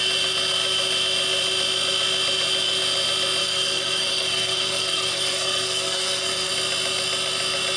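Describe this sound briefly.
Fujitsu 3.5-inch IDE hard drive spinning: a steady whine and hum of the spindle motor with several held tones.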